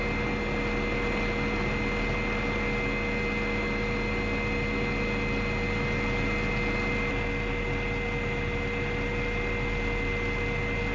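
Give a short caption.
MD 530F helicopter's Rolls-Royce 250 turbine and rotor running steadily, heard from inside the cockpit: a constant high whine over a steady mechanical rush, with no change in pitch.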